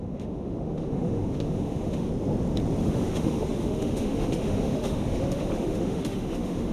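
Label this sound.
rumble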